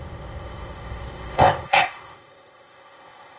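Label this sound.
spoon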